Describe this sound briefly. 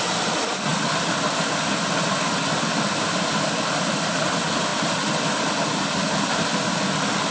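Steady rush of a small stream's flowing water.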